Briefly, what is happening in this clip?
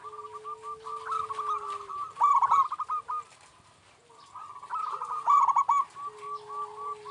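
Zebra dove (perkutut) singing.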